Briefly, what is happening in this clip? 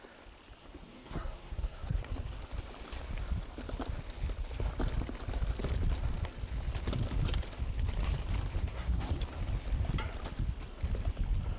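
Mountain bike riding a dirt singletrack: a low rumble of tyres on the trail and wind on the microphone, with rapid rattles and knocks from the bike over bumps.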